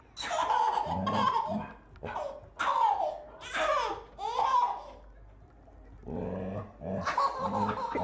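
A baby laughing hard in rapid bursts, in two long spells with a pause of about a second in between.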